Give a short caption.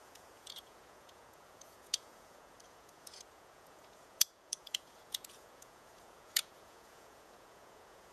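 A scattering of short, sharp clicks and brief scrapes, about a dozen, irregularly spaced, as small fire-starting tools and tinder are handled and worked by hand.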